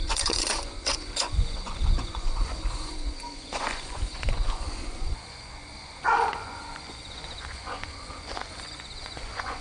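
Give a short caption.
Night-time outdoor ambience: crickets keep up a steady high chirring while footsteps and handling knocks sound over a low rumble.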